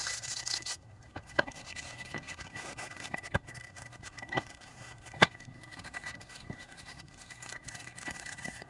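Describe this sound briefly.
Abrasive paper rubbed by hand in quick back-and-forth strokes over a carbon-fibre fork crown, keying the surface for bonding.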